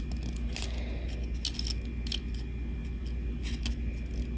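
A few light plastic clicks and handling taps as a power switch and its red-and-black leads are pressed into a plastic receiver box, with one sharper click about three quarters of a second in.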